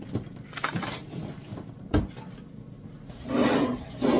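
Cardboard and thin wooden sticks being handled as cake packaging is taken off: a few light clicks, a sharp knock about two seconds in as a piece is set down on the wooden table, then two short rustling scrapes near the end.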